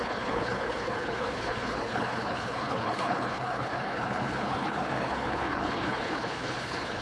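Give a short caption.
Diesel engines of road-paving machinery, a Caterpillar motor grader among them, running steadily with a dense hum of engine tones.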